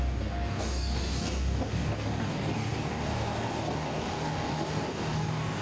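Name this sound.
train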